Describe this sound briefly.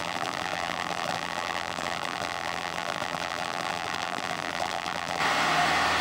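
Diesel engines of Atlas excavators running steadily, a constant low drone. A few faint knocks.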